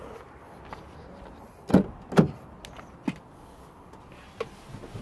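Two heavy clunks about half a second apart as the driver's door of a BMW X1 is opened and someone gets into the seat, followed by a couple of lighter clicks.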